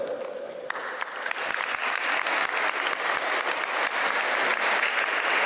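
Audience applauding: a few scattered claps about half a second in that quickly swell into full, steady applause.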